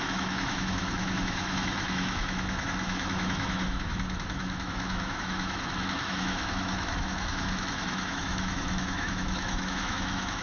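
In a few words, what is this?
combine harvester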